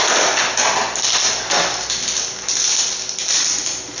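Clear plastic packaging crinkling and rustling as it is handled, in several irregular bursts.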